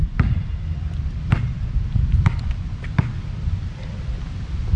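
A basketball bouncing on a hard outdoor court: five sharp bounces at uneven spacing, about a second apart. A steady low wind rumble on the microphone runs underneath.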